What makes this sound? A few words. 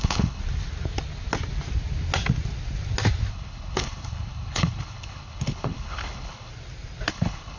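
machete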